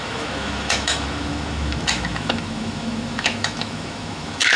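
Light, scattered clicks of a socket turning the nylon-insert lock nut that holds the plastic reservoir onto a brake master cylinder, with a louder clatter of the tool near the end.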